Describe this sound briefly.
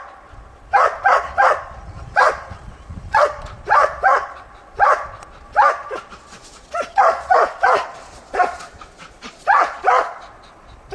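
A hunting laika barking at a lynx it has treed.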